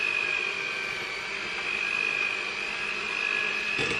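Electric hand mixer running, its beaters whisking banana bread batter in a bowl: a steady high whine that sags slightly in pitch, with a brief knock about four seconds in.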